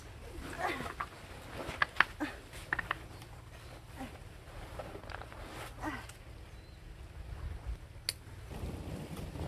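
A canvas rucksack being handled and swung onto the back: scattered short clicks, knocks and rustles, with stones knocking underfoot. A louder rushing noise comes in about eight and a half seconds in.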